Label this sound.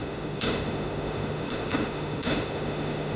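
clicks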